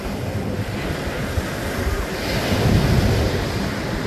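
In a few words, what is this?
surf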